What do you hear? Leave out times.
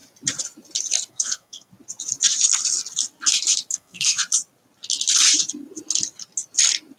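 Small scissors snipping through a sheet of paper in many short, irregular cuts, with the paper crackling as it is turned.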